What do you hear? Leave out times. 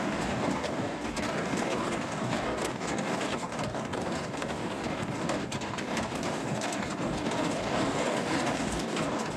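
Heavy rain pelting the roof and windshield of a vehicle, heard from inside the cabin as a loud, steady patter of countless fine hits.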